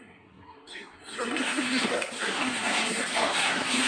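A steady rushing, water-like noise comes in about one and a half seconds in, after a near-quiet start, and keeps going.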